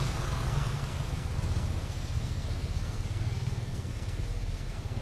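A small motorcycle passes close by on a wet road and rides off, its engine and tyre hiss fading over about a second. Underneath, a steady low engine drone runs on.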